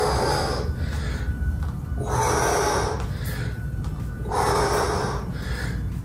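A man breathing hard while doing squats, with four audible breaths about two seconds apart. A low steady hum runs underneath.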